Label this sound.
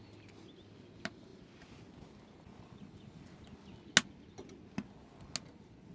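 blowtorch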